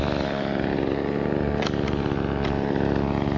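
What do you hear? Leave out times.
Echo CS-2511TES top-handle chainsaw's small two-stroke engine running at idle and revved up in short blips.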